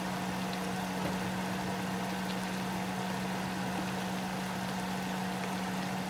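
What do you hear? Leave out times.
A pan of chicken pieces simmering in sauce under a steady low hum, with a few light knocks of a wooden spatula against the pan.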